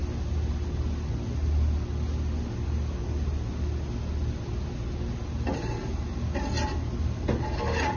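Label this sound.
spatula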